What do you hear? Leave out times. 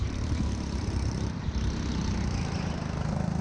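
Go-kart's small engine running hard through a lap, its pitch rising and falling as the kart speeds up on the straights and slows for corners.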